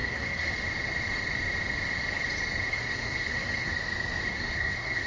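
A chorus of crickets chirping as one steady, unbroken high-pitched trill.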